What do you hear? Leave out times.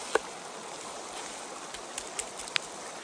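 A river rushing steadily, with a few sharp knocks of a large knife cutting through steak onto a wooden board.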